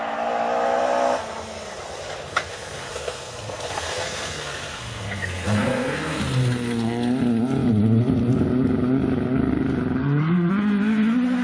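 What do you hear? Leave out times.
Historic rally car engines revving hard on a gravel stage, the pitch climbing and dropping through gear changes and lifts as one car goes past and away.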